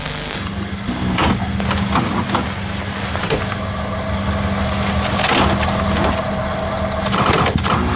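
A steady low hum with several sharp clicks and knocks scattered through it, a small cluster of them near the end.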